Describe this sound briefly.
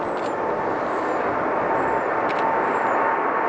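Boeing 787 Dreamliner's twin turbofan engines at takeoff thrust as it lifts off and climbs out: a loud, steady jet roar with a thin steady whine running through it.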